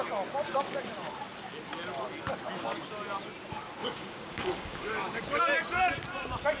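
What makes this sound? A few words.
football players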